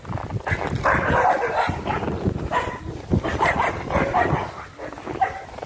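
American XL bully dogs barking and whimpering in short, irregular bursts, with footsteps crunching through snow.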